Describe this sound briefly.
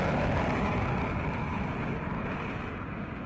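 Jet aircraft engine noise receding and fading out gradually, the higher pitches dying away first.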